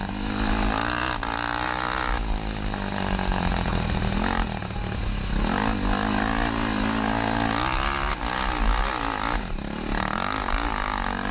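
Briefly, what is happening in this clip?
Honda TRX300EX ATV's single-cylinder four-stroke engine revving up and easing off over and over as it is raced off-road, its pitch rising and falling.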